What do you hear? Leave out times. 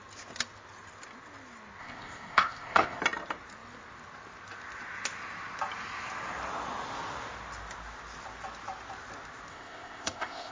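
Split sticks of firewood knocking and clattering as they are loaded by hand into the feed tube of a LongHorn rocket stove: a string of sharp wooden knocks.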